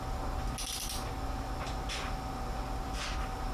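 Torque wrench ratcheting on cylinder head bolts, first pass to 20 ft-lb: a short burst of ratchet clicking about half a second in, then two fainter single clicks.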